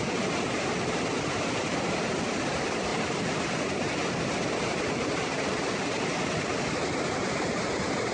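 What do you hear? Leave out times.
Flash-flood waterfall pouring down a sandstone canyon wall into churning whitewater: a steady, unbroken rush of water.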